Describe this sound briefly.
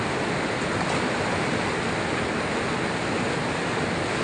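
Whitewater of a river rapid rushing steadily around a standing wave.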